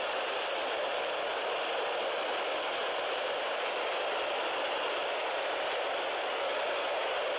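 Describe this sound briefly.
Steady static hiss from a Midland NOAA weather radio's speaker, tuned to the 162.525 MHz weather channel with no clear station coming through.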